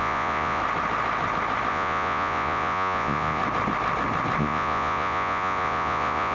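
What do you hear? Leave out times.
Ford 6.9L diesel V8 running steadily to drive the Versalift bucket's hydraulics while the boom is raised, with a steady high whine throughout and a few irregular low surges.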